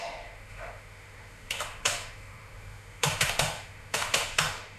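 Typing on a computer keyboard: scattered keystrokes, a couple in the first half, then a quicker run of clicks in the second half.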